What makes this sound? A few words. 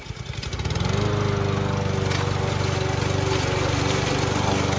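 lawn mower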